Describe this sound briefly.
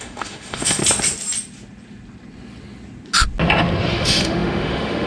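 Metal clinks and rattles from a Harley-Davidson fork tube being worked over an oil drain pan as its old fork oil drains.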